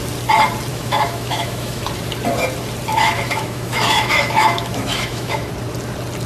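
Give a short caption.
Wire whisk scraping and clattering in irregular bursts around a nonstick skillet, whisking a flour roux with softened onion and celery as heavy cream is poured in, with a low sizzle from the pan. This is the stage where the cream is whisked in a little at a time so the gravy sets without lumps.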